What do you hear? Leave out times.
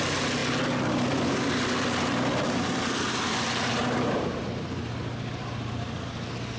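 Three EMD GP38-2 diesel locomotives, each with a 16-cylinder two-stroke 645 engine, barking under power as they approach and grow louder.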